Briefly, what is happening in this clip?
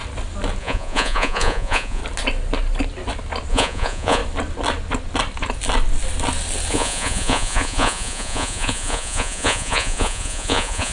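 Close-up chewing of grilled marinated pork, with many small wet mouth clicks.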